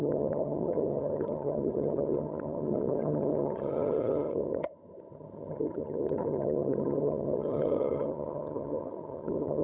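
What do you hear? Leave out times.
Underwater recording of a diver breathing: a steady low rumble of water and bubbles against the camera.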